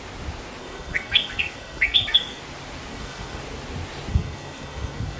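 A bulbul calling: two quick phrases of short, sharply rising-and-falling whistled notes about a second apart, then another phrase beginning near the end.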